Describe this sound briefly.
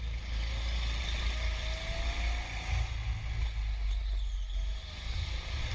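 Go-kart driven at speed, heard from onboard: a loud low rumble of vibration and buffeting, over which the kart's motor note climbs in pitch several times as it accelerates out of the corners.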